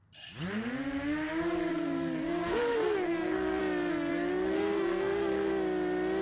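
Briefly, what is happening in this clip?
FPV quadcopter's electric motors and propellers whining, heard from a camera on board the drone, the pitch rising and falling with the throttle.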